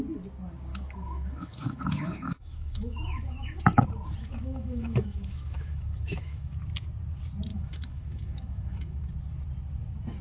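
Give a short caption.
Stone roller grinding wet ginger-garlic paste on a flat grinding stone (sil-batta).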